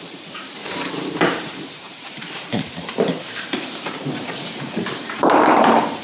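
Two English bulldogs tussling over a rope toy in play tug of war, making scattered short noises. Near the end comes one loud, rough sound lasting under a second.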